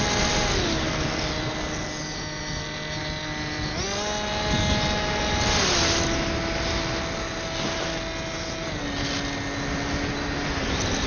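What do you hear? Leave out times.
Electric motor and propeller of a radio-controlled model plane, heard from a camera on board: a steady whine that steps up and down in pitch several times as the throttle is changed, with wind rushing past the airframe.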